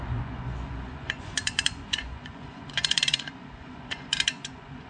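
Light metallic clicks and ticks in short clusters, with a quick run of about eight clicks about three seconds in, as the needle-and-seat adjuster is turned into a Holley 2300 carburetor's fuel bowl to set the float level.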